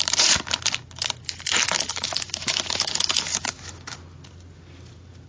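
Wrapper of a 2017-18 Upper Deck Series 2 hockey card pack being torn open and crinkled. It makes a dense crackling that stops about three and a half seconds in.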